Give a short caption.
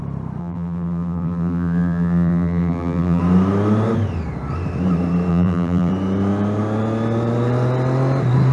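Triumph Daytona 675R's 675 cc inline-three engine accelerating through the gears.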